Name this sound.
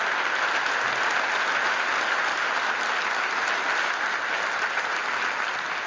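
crowd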